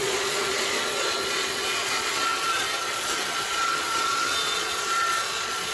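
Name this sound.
circular saw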